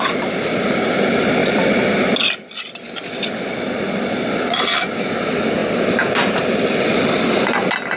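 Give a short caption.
A canister gas camping stove burner running steadily under a small pan of teriyaki sauce simmering down to thicken. Metal pan and lid clink now and then.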